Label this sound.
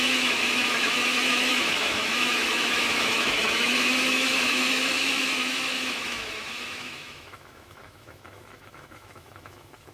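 blender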